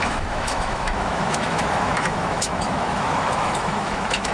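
A few light metallic clicks and clinks of hand tools on a go-kart's rear frame and fittings, heard over a steady rushing background noise.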